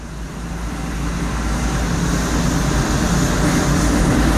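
Aircraft auxiliary power unit, a small gas turbine, running: a steady rumble with a faint whine, swelling louder over the first few seconds.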